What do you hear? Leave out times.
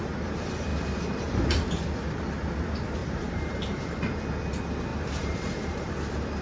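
Cabin noise inside a KAMAZ-6282 electric bus: a steady low rumble with traffic swishing past on the wet road outside. Occasional rattles and clicks are heard.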